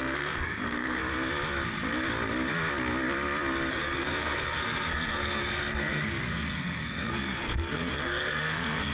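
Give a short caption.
Honda 250R motocross bike's engine heard from on board, revving up and dropping back again and again as the rider works the throttle and gears around the track, with wind rushing over the microphone.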